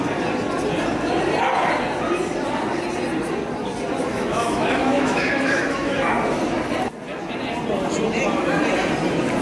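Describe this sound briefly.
A dog barking a few times.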